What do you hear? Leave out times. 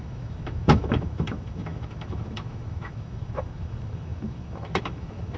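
Scattered light clicks and taps of a 2008 Chevrolet Aveo's plastic headlamp assembly being handled and seated on its mounting bolts.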